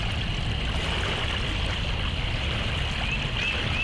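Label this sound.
stream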